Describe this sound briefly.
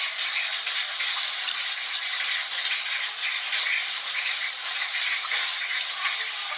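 Rain falling.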